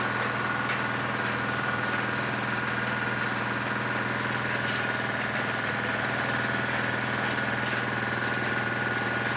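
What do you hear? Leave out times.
Arecanut de-husking machine running steadily under load, a constant mechanical drone with a steady whine, as de-husked nuts pass through it and fall into a basket. A few faint clicks stand out here and there.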